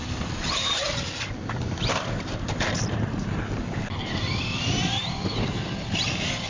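Electric RC truck driven hard on concrete: its motor whine rising and falling as the throttle is worked, over tyre noise, with several sharp knocks as the truck hits and lands on the concrete.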